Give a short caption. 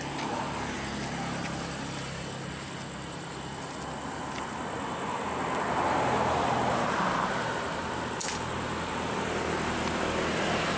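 Road traffic: vehicles passing close by.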